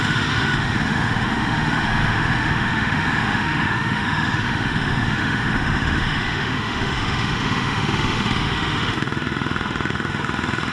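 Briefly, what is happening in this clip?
Tractor diesel engine running steadily.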